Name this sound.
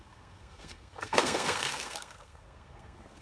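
water splash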